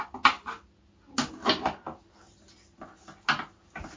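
Knocks, clicks and scrapes of a small speaker cabinet being handled and taken apart, in four short clusters.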